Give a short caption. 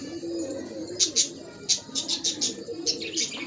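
Domestic pigeons cooing over and over in low, rolling calls.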